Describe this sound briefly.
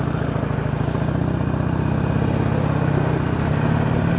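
Harley-Davidson Sportster 1200 Custom's carbureted V-twin engine running under way.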